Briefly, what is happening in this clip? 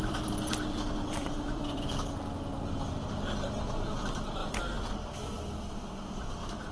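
Mercedes-Benz Citaro city bus engine running while the bus stands at a stop.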